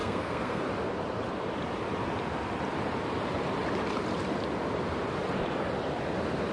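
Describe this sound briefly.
Shallow river rushing steadily over rocks in a riffle.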